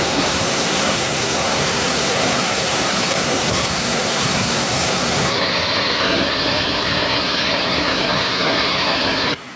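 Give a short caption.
Rain and floodwater.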